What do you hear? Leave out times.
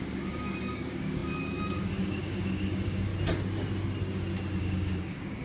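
Diesel engine of a container top-loader running and revving up and down several times as the mast works.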